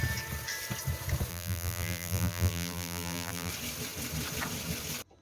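Food frying in a pan: a steady sizzle with crackles and irregular low knocks of stirring, cutting off suddenly near the end.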